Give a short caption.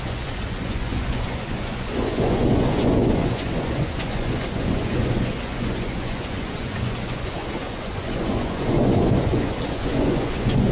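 Steady rain with rolling thunder.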